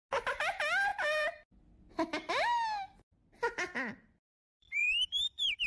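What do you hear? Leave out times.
A red avadavat (strawberry finch) singing.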